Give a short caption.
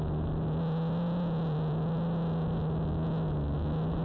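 Multirotor drone's electric motors and propellers buzzing loud and steady, picked up by the camera mounted on the drone itself.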